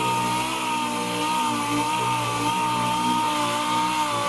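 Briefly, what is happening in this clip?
Pneumatic dual-action (DA) sander running against the sheet-steel inner fender panel, a steady whine whose pitch wavers slightly as the pad is pressed into the metal.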